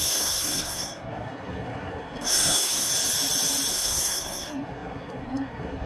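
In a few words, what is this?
laser welder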